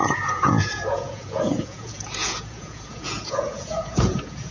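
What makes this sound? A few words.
rooster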